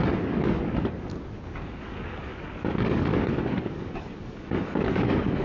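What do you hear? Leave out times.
Fireworks display.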